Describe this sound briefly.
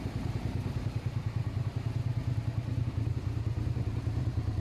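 Suzuki SV650 90-degree V-twin idling steadily.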